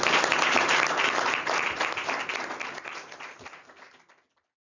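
Audience applauding, fading out and gone about four seconds in.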